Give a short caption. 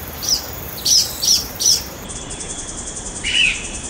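Small birds chirping: quick runs of short, sharp, high notes repeated again and again, with a few lower, falling call notes in between.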